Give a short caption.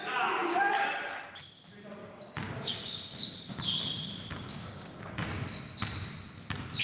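Basketball game in a gymnasium: indistinct voices of players calling out, with the ball bouncing on the hardwood floor, all echoing in the large hall.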